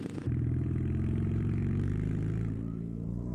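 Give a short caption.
Small racing engines revving and running hard.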